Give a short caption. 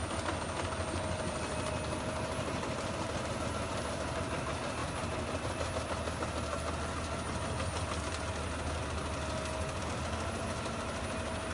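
Albach Diamant 2000 self-propelled wood chipper running at work, its loader crane feeding branches and brushwood into the chipper. A loud, steady drone with a steady high whine over a low rumble.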